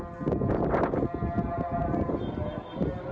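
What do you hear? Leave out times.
Wind buffeting the microphone in irregular gusts.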